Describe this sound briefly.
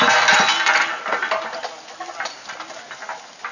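Bullock team's hooves crunching and crackling through dry leaf litter and sticks, with many small snaps.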